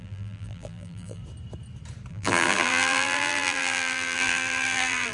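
Electric mixer grinder switching on about halfway in and running steadily for about three seconds, grinding guava pieces with mint leaves into chutney. It is then switched off, its pitch falling as it winds down near the end. A few light clicks come before it starts.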